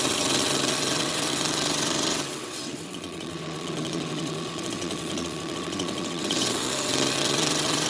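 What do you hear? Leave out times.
Maruyama BigM KC26 26cc two-stroke brush cutter engine running with the cutting head spinning. It idles.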